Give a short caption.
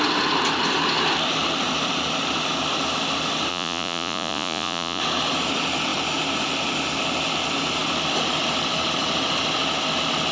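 Combine harvester's engine and threshing machinery running steadily at working speed.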